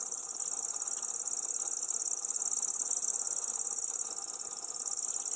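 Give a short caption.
Common grasshopper warbler reeling.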